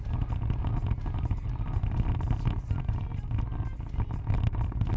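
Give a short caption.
Jeep Wrangler driving slowly along a rough dirt trail: steady engine running under a continuous low rumble and rough jostling of the vehicle over the ground, picked up by a camera mounted on the outside of the vehicle.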